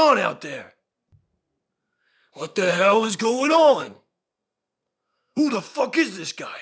Speech > Solo speech
Henchman #8 Voice Lines
combat, enemy, fighting, gasp, punch, thug